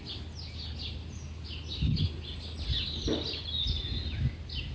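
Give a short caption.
Small birds chirping outdoors, a dense run of short, high chirps over a faint low background hum.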